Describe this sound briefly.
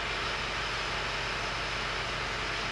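Farm tractor engine running steadily at idle, a constant even mechanical drone with a low hum.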